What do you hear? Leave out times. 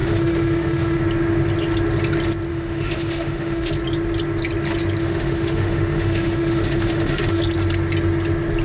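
Water running and splashing in a stainless steel sink bowl as a salted duck leg is rinsed and rubbed clean by hand. A steady hum runs underneath.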